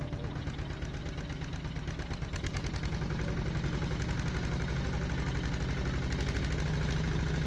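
Two-wheel walking tractor's single-cylinder diesel engine running at a steady, rapid beat as it tows a loaded trailer over a dirt track. It grows louder about two and a half seconds in.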